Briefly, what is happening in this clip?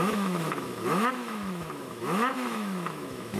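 Honda CB400Four's air-cooled inline-four engine, breathing through a Yoshimura 4-into-1 collector exhaust, being blipped on the throttle again and again: about ten quick revs that rise and fall.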